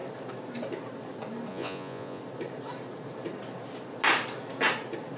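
Light clicks and taps of a metal measuring spoon and a spice container as cinnamon is measured out over a mixing bowl, with two sharper clicks about half a second apart near the end.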